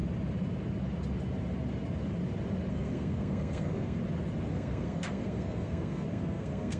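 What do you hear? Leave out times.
1971 Chevrolet C10 pickup's small-block 350 V8 running steadily while the truck is driven, heard from inside the cab as a loud low rumble.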